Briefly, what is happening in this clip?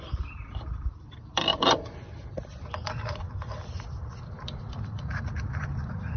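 Metal engine parts clinking and knocking as a new gasket and the water neck are handled and fitted onto a Kubota D1503-E diesel head: scattered light clicks.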